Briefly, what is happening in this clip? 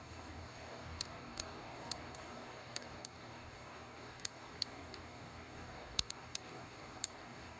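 Irregular sharp metallic clicks and taps, about twenty, from small tools against an ASSA Twin 6000 lock cylinder as its pins are being worked out of the plug.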